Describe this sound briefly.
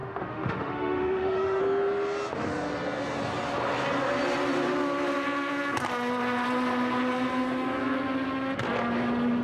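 Renault Clio Super1600 rally car's high-revving 1.6-litre four-cylinder engine, driven hard. Its note climbs and drops again and again as it accelerates, shifts and lifts for the corners.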